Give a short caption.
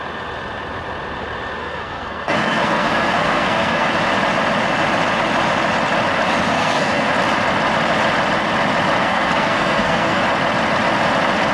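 Volvo heavy wrecker's diesel engine running steadily.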